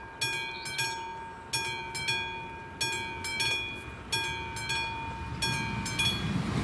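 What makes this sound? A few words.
crossing bell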